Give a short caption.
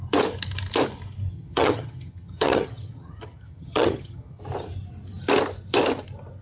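Hard plastic clacks and knocks of toy garbage trucks being handled: a string of irregular sharp clicks.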